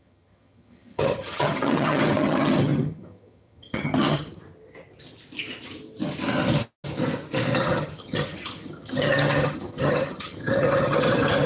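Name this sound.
kitchen sink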